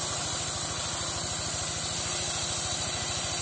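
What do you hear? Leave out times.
Walk-behind hand tractor with a brush-mower attachment running steadily under load as it cuts through undergrowth, a steady engine pulse with a constant high hiss over it.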